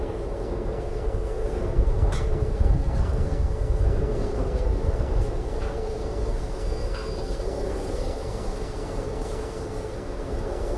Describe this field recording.
atmosphere of Augsburger Stadtmarkt